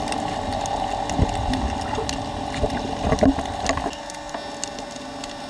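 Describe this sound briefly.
Water heard underwater.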